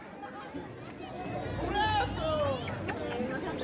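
Audience chatter, with several high children's voices talking over one another and growing louder about two seconds in.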